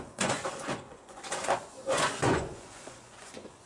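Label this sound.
rummaging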